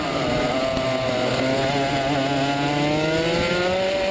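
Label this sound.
kart engine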